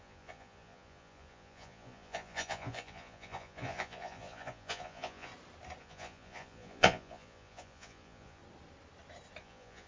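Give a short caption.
Small hand screwdriver driving screws into the charge controller's metal case.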